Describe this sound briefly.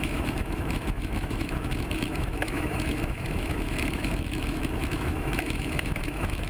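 Steady wind rushing over the microphone of a handlebar-mounted camera on a moving road bike, mixed with the rumble of tyres rolling on coarse chip-seal pavement.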